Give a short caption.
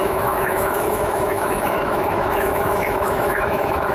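A 2018 RadMini fat-tire e-bike riding on a dirt and gravel trail under pedal assist. The hub motor gives a steady hum, while the tyres crunch over the gravel and the bike makes small scattered rattles and ticks.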